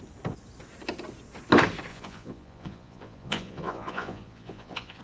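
A few sharp clicks and knocks of tools against metal and plastic parts of the car's radiator support, the loudest about two seconds in, with a cluster of lighter clicks near four seconds.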